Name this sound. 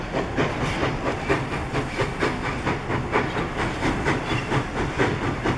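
steam locomotive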